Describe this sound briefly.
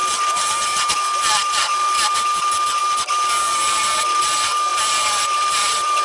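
Drill press running with a steady high whine while a Forstner bit bores into oak plywood, the cutting adding a continuous rough hiss.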